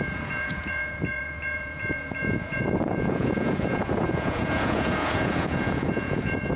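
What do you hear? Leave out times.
Railway level crossing warning bells ringing continuously: two steady high tones with an even, quick pulsing above them.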